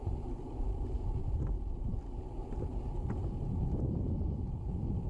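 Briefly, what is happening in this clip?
Wind buffeting an action camera's microphone: a steady low rumble.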